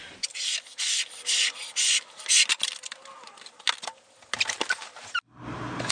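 Latex party balloons being blown up by mouth and handled: a string of short breathy puffs into the balloon and rubbing of the stretched rubber as it is knotted. The sound cuts off suddenly about five seconds in.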